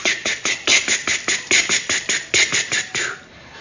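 A fingertip dragging through a thin layer of powdery play snow over crinkled aluminium foil, giving a quick run of scratchy crackles that stops about three seconds in.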